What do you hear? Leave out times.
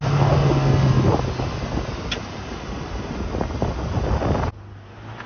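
Car engine running under heavy wind buffeting.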